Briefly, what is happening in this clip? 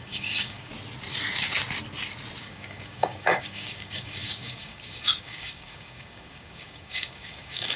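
Hands tearing and crinkling a toy doll's paper and plastic packaging tags: irregular rips, rustles and small clicks.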